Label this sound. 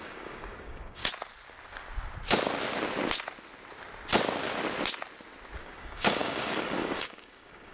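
gunshot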